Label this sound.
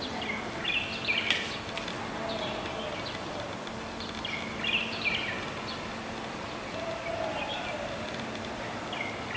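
bird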